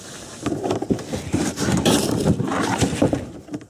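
Close handling noise: rustling with a run of light knocks and scrapes as a hand moves about a plastic cooler, deck carpet and rope in a boat.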